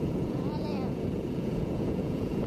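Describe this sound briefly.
Motorcycle running along the road, a steady engine sound mixed with wind rushing over the microphone. A voice breaks in with short bursts of talk several times.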